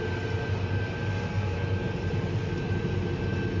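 Tractor-drawn crop sprayer at work, heard from inside the cab: a steady low engine drone with faint steady higher tones running through it.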